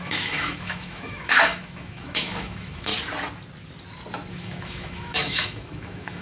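Metal ladle clinking and scraping against a metal wok while stirring chicken pieces in soy sauce: about half a dozen irregular clinks, the loudest a little under one and a half seconds in.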